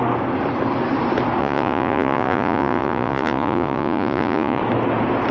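Steady loud rushing noise of riding a bicycle along a busy road: wind on the microphone mixed with passing traffic, with a few faint clicks.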